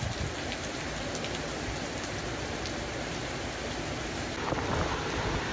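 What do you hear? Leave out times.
Hurricane Maria's eyewall: heavy wind-driven rain making a steady hiss, with gusts that rise and fall in the low end and scattered drops ticking on nearby surfaces.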